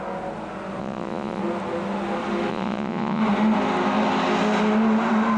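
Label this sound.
rally car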